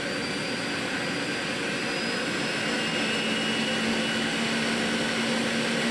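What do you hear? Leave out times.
Breville Ikon centrifugal juicer running with a high whine as a cucumber is pressed down its feed chute.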